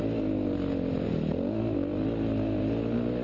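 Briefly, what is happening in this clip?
2011 KTM 350 XC-F's single-cylinder four-stroke engine, heard from a helmet-mounted camera, revving up and falling off over and over under hard throttle.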